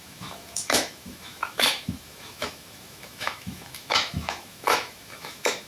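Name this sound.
slime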